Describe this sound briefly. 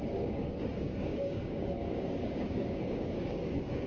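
A diesel-hauled express passenger train passes at close range.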